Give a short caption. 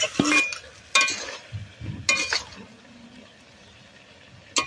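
A metal spatula scraping and turning chunks of pig-head meat in a large metal wok, in irregular strokes with frying sizzle underneath; the meat is being dry-fried before the curry is finished.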